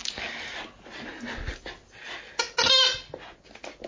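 West Highland terrier mouthing and tugging at an orange ball held in a hand, with soft scuffling and chewing noises. One short, loud, high squeak comes about three seconds in.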